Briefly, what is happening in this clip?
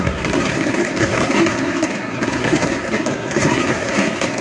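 Coriander seeds being crushed under a wooden rolling pin inside a plastic bag.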